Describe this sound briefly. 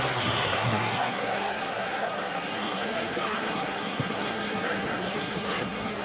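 Football stadium crowd noise.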